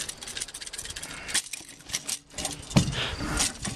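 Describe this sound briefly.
Irregular metallic clicks, taps and rattles as pliers work a crankbait's hooks and swivels free from a fish lying on the floor of an aluminum boat.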